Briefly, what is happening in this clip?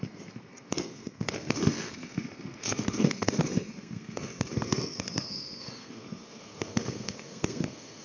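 Winda P3211 'Killer Fountain' firework fountain spraying sparks with steady crackling and popping.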